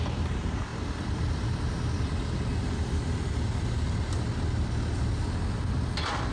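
Steady low outdoor rumble by a river embankment, with a short hiss about two-thirds of the way through.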